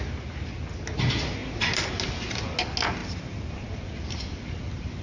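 A few sharp clicks and taps from the salt mill's parts and a small screwdriver being handled on a table, the sharpest about one and a half seconds in, with quieter ticks around it.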